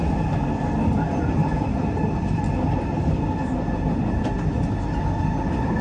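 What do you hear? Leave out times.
Singapore MRT East-West Line train running between stations: a steady rumble of wheels on track, with faint high tones from the running gear.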